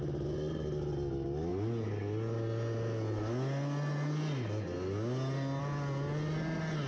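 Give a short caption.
Motorbike engine revving.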